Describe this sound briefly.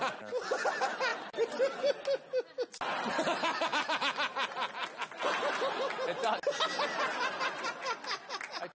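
A man laughing hard, in loud runs of rapid pulsing bursts. It is cut together from several takes, with abrupt breaks between them.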